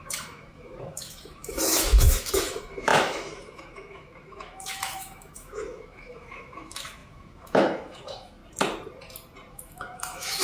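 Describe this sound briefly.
Eating from a metal camping pot: a spoon clinking and scraping against the pot now and then, with soft wet chewing and mouthfuls in between.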